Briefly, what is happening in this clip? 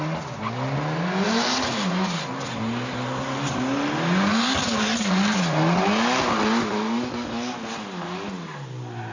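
BMW E36 drift car sliding in circles: the engine is revved up and down again and again at high revs while the rear tyres squeal as they break loose and spin.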